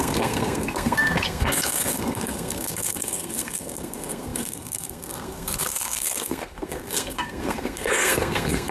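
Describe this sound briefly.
Close-miked eating sounds: chopsticks and a spoon clicking against dishes, a crisp sheet of roasted seasoned laver crackling as rice is wrapped in it, and biting and chewing. Sharp ticks keep coming, with a few louder crackly rustles.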